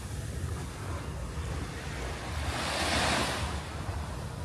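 Small waves breaking and washing up a sandy beach, one wave swelling into a hissing surge about two and a half seconds in, with wind rumbling on the microphone.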